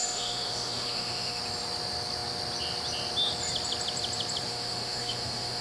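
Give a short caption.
Steady high-pitched insect chorus, like crickets.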